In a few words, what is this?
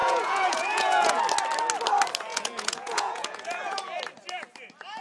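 crowd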